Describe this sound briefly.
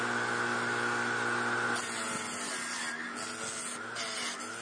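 Bench grinder with a wire brush wheel running with a steady hum.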